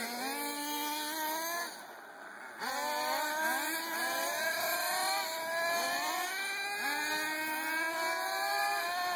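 Two Reely Overheater 4.1 nitro buggies' 4.1 cc Force two-stroke glow engines revving up and down, each burst a rising whine that levels off, often overlapping as both cars accelerate across the gravel. The sound drops away briefly about two seconds in, then picks up again.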